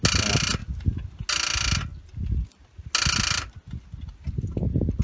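A 1997 Toyota Camry's failing starter motor, tried three times in short bursts of about half a second each, whining and clattering without the engine catching. The owner concludes the car needs a new starter. Near the end there is a low clattering with no whine.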